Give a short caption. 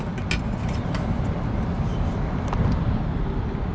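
Steady low outdoor rumble of city traffic on an action camera's microphone.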